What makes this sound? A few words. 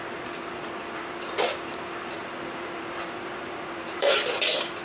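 spoon and plate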